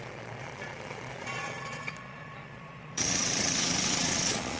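Diesel engine of a New Holland wheeled excavator running steadily with a low hum. About three seconds in, a much louder, harsh machine noise with a strong hiss cuts in abruptly.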